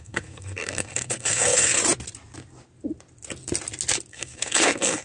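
Paper sticker packets and stickers rustling and tearing as they are handled. The sound comes in short bursts with light taps between, the loudest burst near the end.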